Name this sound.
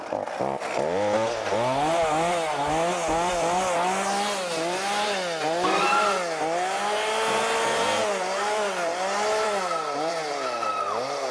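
chainsaw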